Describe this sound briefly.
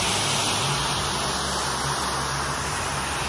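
Electric rotary floor machine running, its brush scrubbing a wet, foamy rug: a steady low motor hum under a constant hissing swish.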